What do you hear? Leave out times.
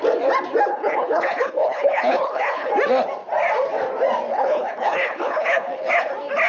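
Many shelter dogs barking and yelping at once in an overlapping, continuous chorus.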